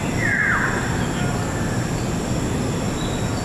Soundscapes > Urban
Dawn chorus and sunrise in a Filipino suburb. I made this recording at about 5:15AM, from the terrace of a house located at Santa Monica Heights, which is a costal residential area near Calapan city (oriental Mindoro, Philippines). One can hear the atmosphere of this place during sunrise, with some crickets, dawn chorus from local birds that I don’t know, roosters and dogs in the distance, distant traffic hum, and few vehicles passing by in the surroundings. At #11:45, one can hear cicadas starting their noise, and at #17:17, the bell from the nearby church starts ringing. Recorded in July 2025 with a Zoom H6essential (built-in XY microphones). Fade in/out applied in Audacity.